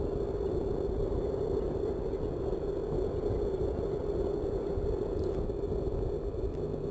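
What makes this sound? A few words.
rumble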